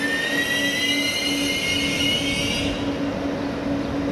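Train running with a steady rumble and a high-pitched whine made of several tones that rise slightly for about three seconds, then cut off suddenly.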